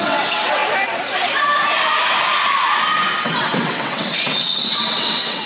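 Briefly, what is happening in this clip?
Basketball bouncing and sneakers squeaking on a hardwood gym floor, echoing in the hall.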